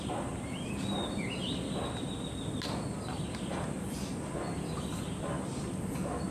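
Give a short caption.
Outdoor ambience of a steady high-pitched insect drone with regular ticking, scattered short falling bird chirps and a low background hum.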